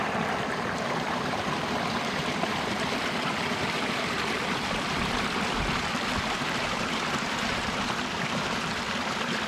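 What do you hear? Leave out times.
Creek water running over a small rocky cascade past a log, a steady rush and splash.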